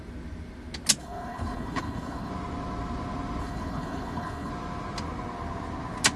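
Car engine idling. About a second in comes a sharp click, and then the electric radiator cooling fan, switched on by the scan tool's fan test together with the A/C clutch relay, runs with a steady whine over the engine while idle speed rises. A second sharp click comes about six seconds in, and the whine slides down in pitch near the end.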